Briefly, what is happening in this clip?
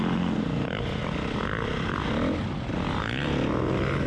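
Dirt bike engine heard close up from the bike being ridden, its pitch rising and falling again and again as the throttle is opened and closed while riding over sand.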